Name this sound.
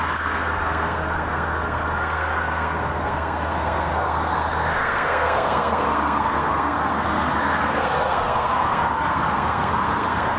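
jet engine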